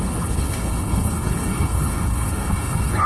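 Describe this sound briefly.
Two stray cats, an orange tabby and a tabby, yowling at each other in a hostile standoff.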